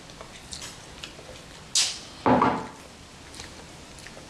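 Small mealtime sounds at a table: faint scattered clicks and chewing, a sharp hiss about two seconds in, then a short loud noise just after.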